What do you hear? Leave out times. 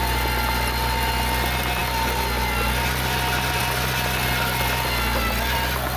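Heavy earthmoving machine's diesel engine running steadily.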